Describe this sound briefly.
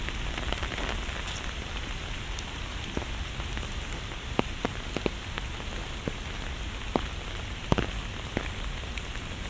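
Steady rain falling, with many sharp single drop hits landing close by at irregular intervals.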